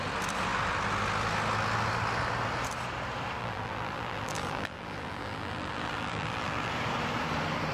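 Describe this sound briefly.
Airbus A380 four-engine jetliner at takeoff thrust: a steady, distant jet roar through the takeoff run, liftoff and initial climb.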